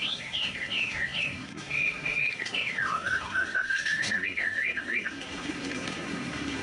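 A songbird singing a run of whistled notes that swoop up and down, with one held steady note in the middle, stopping about five and a half seconds in. A low steady hum follows.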